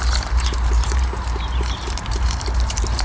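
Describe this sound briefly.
Water pouring from a watering can's spout onto compost in a plastic air-pot, trickling and dripping as it soaks in.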